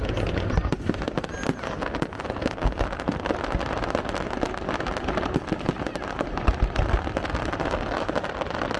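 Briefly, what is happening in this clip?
Fireworks display going off: a dense, continuous barrage of bangs and crackling from bursting aerial shells, with many sharp reports throughout.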